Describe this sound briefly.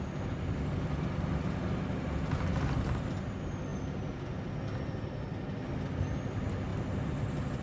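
Cabin running noise of a Nissan Diesel Space Arrow RA coach's inline-six turbo diesel with torque-converter automatic, cruising at highway speed: a steady engine drone under a high turbocharger whistle that slowly rises and falls with the load.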